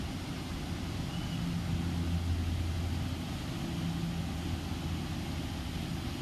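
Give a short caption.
Waterfall and white-water rapids rushing through a rocky gorge: a steady roar with a deep rumble underneath.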